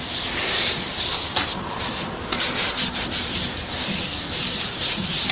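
A damp cleansing wipe rubbed over the face and cheek: faint, soft rubbing in uneven strokes.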